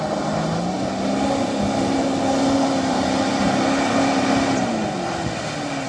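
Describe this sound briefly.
A 4x4's engine revving hard in low range as it pushes through soft mud and muddy floodwater, keeping momentum with high revs.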